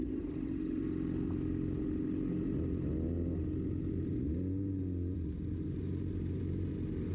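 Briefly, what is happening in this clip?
Sport motorcycle engine heard from on the bike, its pitch rising and falling with the throttle and gears.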